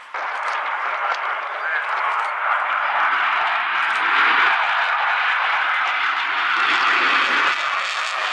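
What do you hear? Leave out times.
Jet roar from a Sukhoi Su-27's twin AL-31F turbofan engines in display flight, with afterburners lit.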